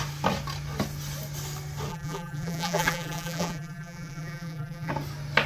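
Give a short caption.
Hand work in bread making: irregular rubbing and scraping with scattered light knocks, over a steady low hum.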